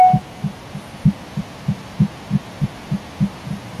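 A short bright chime at the very start, followed by a steady run of low, soft thumps, about three a second, like a quick heartbeat.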